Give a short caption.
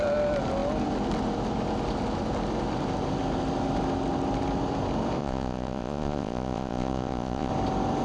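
Steady engine drone and road noise inside the cabin of a moving vehicle cruising at an even speed.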